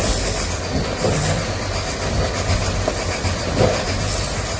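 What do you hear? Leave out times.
Fishing boat's engine running with a steady low drone, heard from the wheelhouse, under a wash of wind and sea noise.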